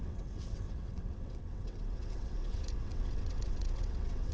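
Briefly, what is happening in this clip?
Steady low rumble of a car's engine and tyres on a wet road, heard from inside the cabin.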